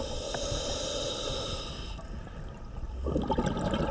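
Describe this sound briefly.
Scuba diver breathing through a regulator underwater: a hissing inhale.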